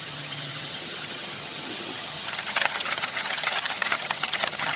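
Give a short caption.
Rain falling on wet concrete pavement and into a shallow puddle. It starts as a steady hiss.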